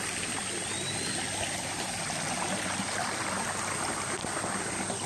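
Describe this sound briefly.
Creek water running steadily.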